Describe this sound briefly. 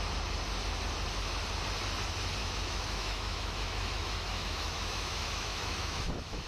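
Heavy rain pouring down in a steady hiss, with wind buffeting the microphone. Under it runs a low, steady rumble from the smoking WDP-4 diesel locomotive's engine running.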